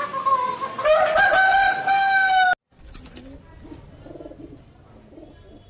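A rooster crows loudly: one long call that rises, then holds its pitch, and is cut off abruptly about three seconds in. A brief low thump follows, then soft, low pigeon cooing.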